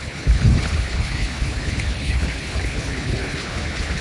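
Wind buffeting the microphone, a ragged low rumble that starts suddenly about half a second in.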